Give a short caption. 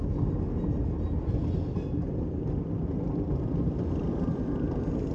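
Chain lift of the Great Coasters International wooden roller coaster Wodan hauling the train up the lift hill. It makes a loud, steady, dense mechanical rattle and clatter that does not let up.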